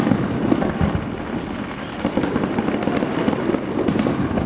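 Fireworks going off: a dense, continuous crackle with scattered sharper pops.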